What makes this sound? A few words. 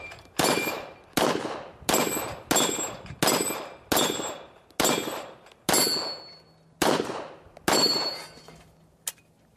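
pistol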